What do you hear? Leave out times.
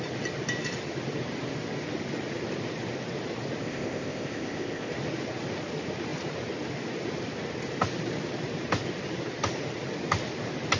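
Shallow river running over rocks.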